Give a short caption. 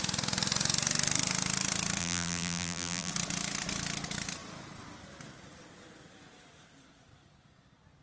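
Minibike's small engine running loudly as the bike pulls away.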